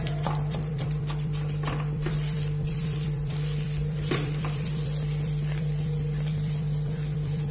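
Jaggery melting with a little oil in a pan over a low flame, sizzling softly while a wooden spatula stirs and scrapes the pan bottom, with scattered light knocks and one sharper knock about halfway through. A steady low hum runs underneath.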